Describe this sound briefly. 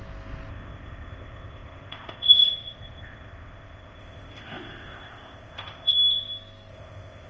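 Electrocardiograph keypad beeping as its buttons are pressed: three short high beeps.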